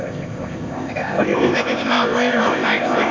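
Indistinct chatter of many overlapping voices in a large, crowded hall, growing louder about half a second in.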